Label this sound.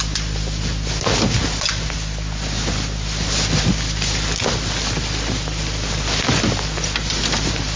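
fabric tearing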